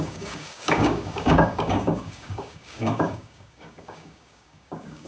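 Steel lawnmower blade being set into a cast-iron bench vise and clamped: a few metal clunks and scrapes, the loudest about a second in, and a sharp click near the end.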